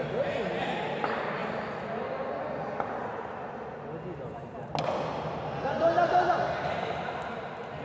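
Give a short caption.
Players' voices and shouts echoing in an indoor sports hall during an underarm cricket game.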